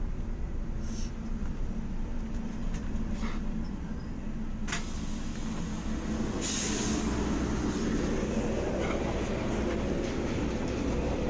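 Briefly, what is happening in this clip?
Airport apron shuttle bus heard from inside: a steady low engine and road rumble as it rolls.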